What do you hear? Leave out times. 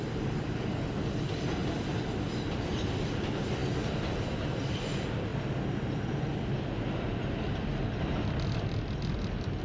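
R142 subway train running at speed through the tunnel, heard from inside the car: a steady rumble of wheels on rail.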